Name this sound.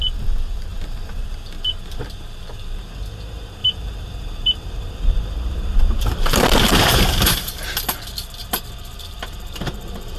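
car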